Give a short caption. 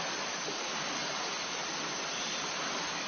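Steady high-pitched drone of insects over the even rush of a muddy, swollen stream.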